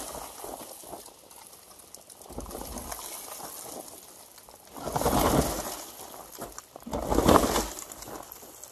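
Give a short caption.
Crushed stone ballast pouring out of a small railway hopper car onto the track in several gravelly rushes.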